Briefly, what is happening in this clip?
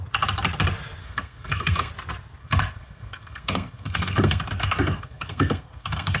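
Typing on a computer keyboard: keystrokes come in quick runs with short pauses between them.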